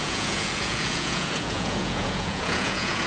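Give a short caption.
Diesel engine of an Alstom Coradia LINT 41 (class 648) railcar running steadily as the unit moves slowly through the depot.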